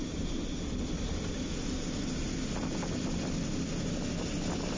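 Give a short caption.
Engine and road noise heard from inside the cab of a moving vehicle at road speed: a steady drone with a low engine hum.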